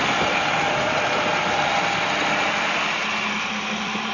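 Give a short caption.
Diesel farm tractor engines running steadily under load as they pull disc plows through flooded paddy mud, the engine pitch drifting up and down.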